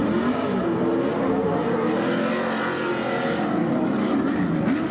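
Off-road racing truck engine revving hard, its pitch rising and falling again and again as the throttle is worked around the dirt track.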